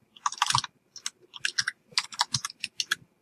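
Typing on a computer keyboard: irregular bursts of rapid key clicks with short pauses between them.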